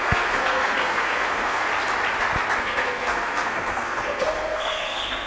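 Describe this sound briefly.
Audience applauding.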